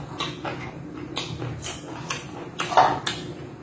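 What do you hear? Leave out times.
Close-up mouth sounds of a man chewing a mouthful of koi nuea, spicy raw-beef salad, with fresh herbs: a steady, irregular run of wet clicks and smacks, a few louder than the rest.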